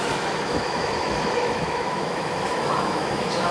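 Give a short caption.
Tobu 50070 series electric train pulling out of an underground station.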